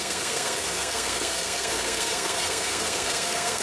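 Prawn masala simmering and sizzling in a pot on a gas burner turned to full flame: a steady hiss and low rumble with scattered small pops, as the juices from the prawns, tomato and yoghurt cook off.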